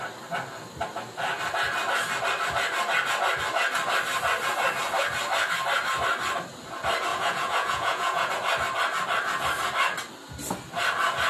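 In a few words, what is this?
metal scraping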